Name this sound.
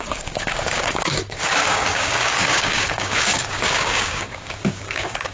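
packaging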